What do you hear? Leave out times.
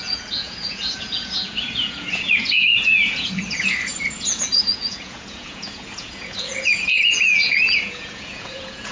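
Birdsong: several birds chirping and trilling in high notes.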